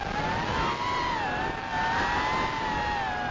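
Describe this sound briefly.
Racing quadcopter's Cobra 2206 2100kv brushless motors spinning HQ 4040 tri-blade propellers, heard from the onboard camera.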